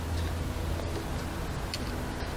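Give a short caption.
Scattered small clicks and taps of pliers and hose clamps as silicone vacuum hoses are fastened in place, a few sharp ticks at irregular intervals. A steady low hum runs underneath.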